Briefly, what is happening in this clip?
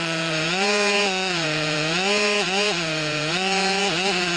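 Husqvarna two-stroke chainsaw running just after starting, its throttle blipped up and down a few times.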